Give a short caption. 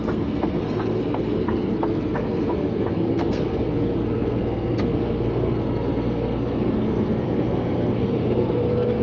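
Scania G460 truck heard from inside the cab while driving on a wet road: steady engine and tyre noise, with a whine that slowly rises in pitch as the truck gathers speed.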